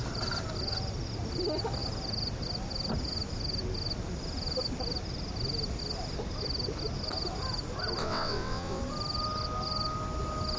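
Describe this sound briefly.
Night insects chirping in a steady, fast pulsing rhythm, with a few scattered knocks and clicks from someone moving about.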